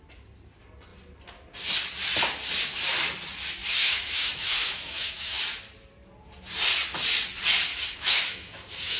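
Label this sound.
broom scrubbing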